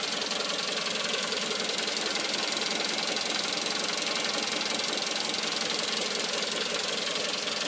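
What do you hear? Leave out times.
A car engine idling steadily, heard from in front of the car.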